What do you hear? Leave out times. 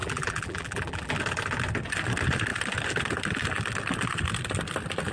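Fast, irregular tapping and rattling that swells and fades in waves, from freshly caught tongkol (small mackerel tuna) beating their tails on the boat's wooden deck and splashing on the multi-hook line as it is hauled in.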